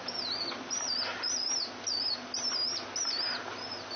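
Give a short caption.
Common house martin chick calling.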